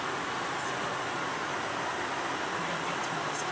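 Steady car-cabin noise from a slow-moving car: an even engine and road hum with a fan-like hiss.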